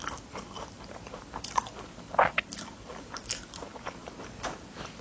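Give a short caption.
Close-miked chewing of a sugar-coated pastry: crisp crunching bites and wet mouth sounds, with a few sharper crunches along the way.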